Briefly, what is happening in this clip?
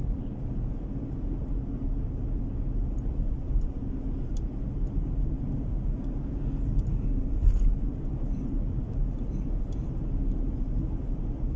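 Driving noise inside a moving car's cabin: a steady low rumble of tyres on asphalt and engine, with a few faint clicks.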